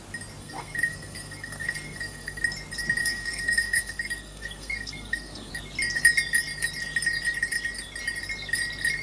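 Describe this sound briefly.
Cowbells on walking cattle, jangling irregularly and steadily.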